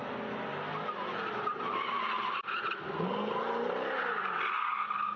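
Sports car's engine revving hard while its tyres squeal through a sliding turn, the squeal and the revs rising and falling together.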